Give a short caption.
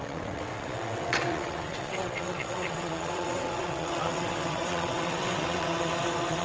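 DJI Mavic Pro quadcopter with low-noise propellers hovering and descending close by.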